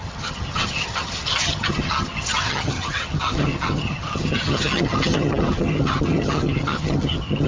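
Two dogs playing right at the microphone: many short, high dog cries in the first half, then a loud low rumble that builds from about three seconds in.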